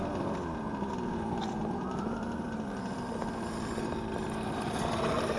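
1/5-scale RC cars running at a distance: a steady motor buzz, with a fainter whine that glides down in pitch in the second half.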